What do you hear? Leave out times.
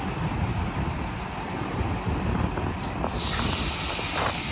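Garbage truck running with its hydraulic tailgate lowering.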